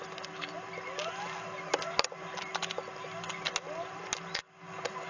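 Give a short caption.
Wooden rolling pin and hands working a sheet of bread dough on a board: scattered clicks and knocks over a steady low hum, with a few short rising squeaks.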